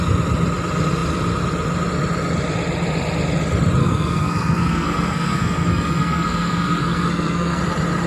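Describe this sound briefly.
Komatsu hydraulic excavator's diesel engine running steadily.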